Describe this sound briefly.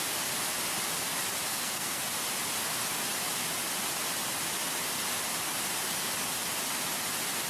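Tiered waterfall cascading over rock ledges and splashing into a pool below: a loud, steady rush of falling water.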